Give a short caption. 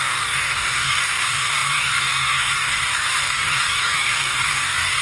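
Steady rush of wind and engine drone from a Pipistrel Virus ultralight in level cruise, heard through a camera mounted outside on the airframe. The sound holds constant, a loud airy hiss over a low hum.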